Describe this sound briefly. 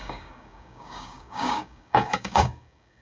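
Kitchen prep handling sounds.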